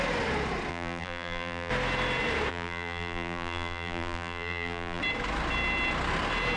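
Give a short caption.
Heli forklift engine running and revving as it manoeuvres.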